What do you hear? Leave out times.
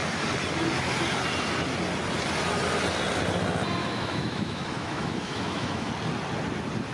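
Steady hum of traffic on a busy city road, with short horn toots now and then and a few light clinks of steel serving ware.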